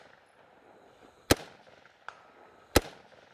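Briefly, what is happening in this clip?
Unsuppressed AR-15-style rifle fired semi-automatically, thirteen shots in all.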